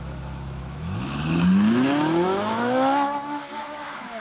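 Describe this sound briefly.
Ferrari sports car engines revving hard and accelerating in several passes, each rising and falling in pitch.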